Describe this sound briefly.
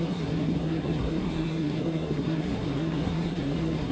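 Light helicopter in cruise heard from inside the cockpit: a loud, steady drone with a faint, thin high whine above it.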